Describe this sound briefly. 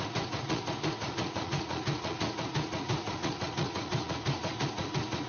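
CNY portable embroidery machine stitching a design, its needle and rotary hook running with a steady, even beat. The technician judges it stable after the rotary hook was sanded smooth and the bobbin case replaced.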